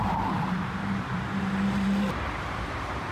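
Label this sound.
traffic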